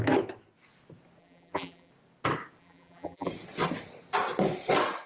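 A metal bread pan is lifted out of a bread machine and the loaf is knocked out of it onto a board: a series of clattering knocks and scrapes of metal.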